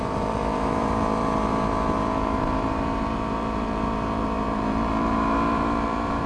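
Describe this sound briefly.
Kawasaki Ninja 300 parallel-twin engine with an aftermarket exhaust, running under way.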